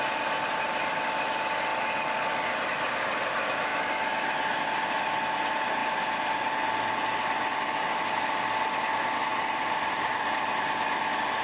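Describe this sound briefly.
An engine idling steadily, with a constant high-pitched whine over it.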